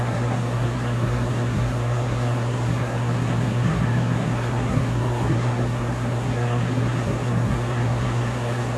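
A steady low mechanical hum over a faint hiss, holding level throughout with no thunder clap or other sudden sound.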